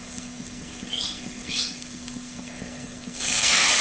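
Lemon juice poured into a hot kadhai of fried potatoes, bursting into a loud sizzle about three seconds in. Before that it is fairly quiet, with a click at the start and two faint short chirps.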